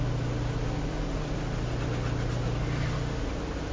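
Steady low electrical or ventilation hum with an even hiss in the room, and no distinct events; the hum eases slightly near the end.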